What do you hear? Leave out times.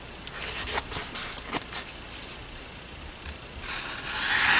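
Fine felt-tip fabric marker scratching along the grooves of a painted cardboard panel, faint, with small ticks as the piece is handled.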